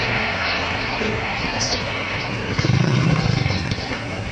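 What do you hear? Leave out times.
Distant twin-engine turboprop airliner on the runway, its engine noise fading steadily.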